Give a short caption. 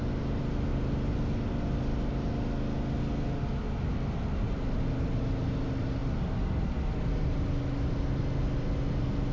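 Honda CRF1000L Africa Twin's parallel-twin engine running under steady throttle on the move, with wind rushing over the microphone.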